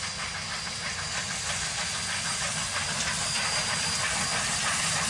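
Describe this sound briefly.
Baldwin 2-8-0 steam locomotive No. 1702 working a passenger train, its exhaust beat and steam hiss growing steadily louder as it approaches.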